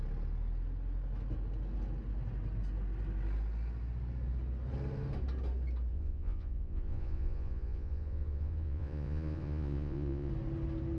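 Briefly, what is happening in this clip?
Zetor 7745 tractor's four-cylinder diesel engine running, heard from inside the cab, with a steady low hum under constant clattering and rattling of the cab and its fittings as the tractor rolls over cobblestones.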